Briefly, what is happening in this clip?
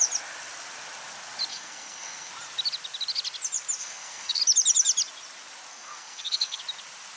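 American pipit giving short, high pip calls, some single and some in quick runs of several notes.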